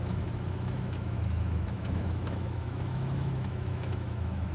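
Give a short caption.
Motorcycle engine running under way.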